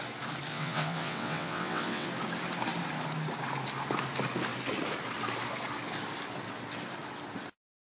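Backyard sound from a camera microphone: a steady low hum under a hiss, with many small wet clicks and splashes as a Great Pyrenees puppy moves about on a wet pool safety cover. It cuts off abruptly near the end.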